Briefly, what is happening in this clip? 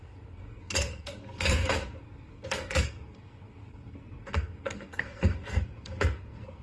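Kitchen utensils clattering as they are lifted out of a glass jar and dropped one by one into a black metal wire utensil holder: a string of short, sharp knocks and clinks at irregular intervals, several coming in quick clusters.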